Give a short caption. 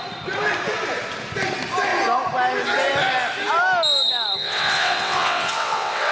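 Basketball being dribbled and bounced on a hardwood gym floor, with short high squeaks and the voices of players and spectators echoing through the large hall.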